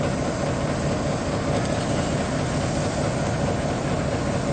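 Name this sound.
diesel locomotive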